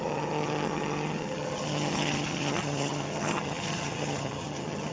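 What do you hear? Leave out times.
Gas string trimmer engine running at high speed while cutting weeds, its pitch dipping and recovering many times as the line takes load.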